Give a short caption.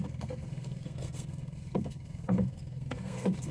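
A motor running steadily with a low hum.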